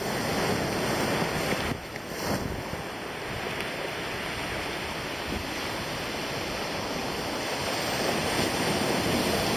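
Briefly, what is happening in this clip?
Sea surf breaking and washing over rocks and pebbles at the shoreline, swelling louder and easing off in slow waves, with wind blowing on the microphone.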